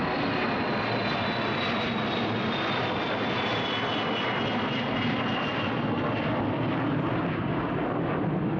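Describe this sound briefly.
NATO Boeing E-3 Sentry's four TF33 turbofan engines on a low pass, one of them at idle.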